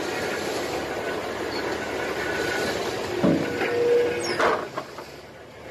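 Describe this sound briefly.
Diesel engine on the salvage boat running steadily with a rhythmic knock.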